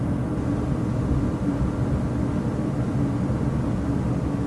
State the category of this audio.
Soundscapes > Indoors